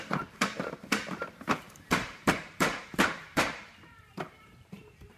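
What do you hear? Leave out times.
A small child's hand slapping a hard plastic toy again and again.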